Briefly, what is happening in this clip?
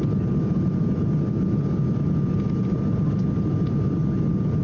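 Steady cabin noise inside an Embraer E190 airliner shortly after takeoff: the drone of airflow and its two General Electric CF34-10E turbofan engines, with a thin steady whine above it.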